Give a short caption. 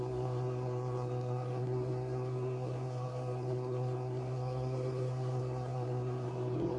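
Ford XD Falcon's 351 V8 held at high, steady revs during a burnout, the rear tyres spinning and smoking.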